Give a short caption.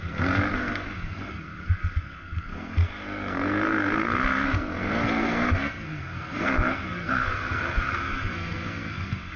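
Motocross bike's engine, heard from on board during a race, revving up and falling back over and over as the rider accelerates, shifts and rolls off through the track, with scattered sharp thumps from the bike.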